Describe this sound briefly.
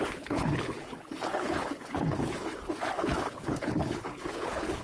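Water splashing and sloshing around a small boat as it rocks, in irregular bursts.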